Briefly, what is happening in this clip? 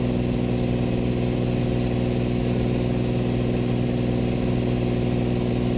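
A single-engine Piper light aircraft's engine and propeller droning steadily in cruise, heard inside the cockpit. The pitch holds unchanged throughout.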